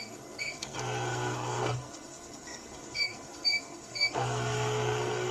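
Alignment-test beeps from a computer speaker, short and evenly spaced about twice a second, marking steady sector reads from the alignment disk. They are broken twice, about half a second in and again near the end, by about a second of steady humming as the MPI Model 92 5.25" floppy drive's stepper motor moves the heads across the tracks.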